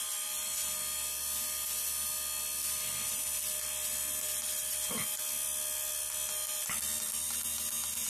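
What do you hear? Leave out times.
A click.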